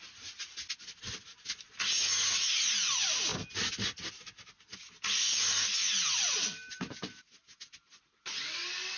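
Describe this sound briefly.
Table saw cutting a wooden beam lengthwise along the fence.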